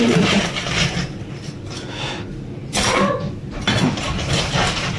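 Metal slotted spoon scraping and clinking against a stainless steel pan as boiled crabs are stirred and turned over in their cooking water, with louder clatters at the start and about two and a half seconds in.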